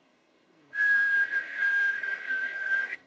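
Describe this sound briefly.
A man whistling three long, breathy whistles, each held on a steady high pitch.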